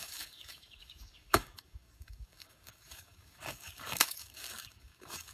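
Two sharp knocks of a knife blade striking wood, the louder about one and a half seconds in and the second just under four and a half seconds in, with light crunching of footsteps in dry leaves between them.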